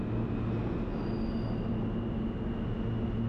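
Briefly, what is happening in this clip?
New York City subway train moving along a station platform.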